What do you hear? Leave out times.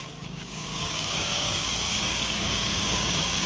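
Pressure washer jet spraying water onto a car's alloy wheel and tyre.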